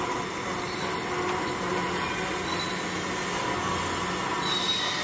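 VMC650 vertical machining center milling with an end mill under coolant spray: steady spindle and cutting noise with a few held tones, and a higher whine coming in near the end.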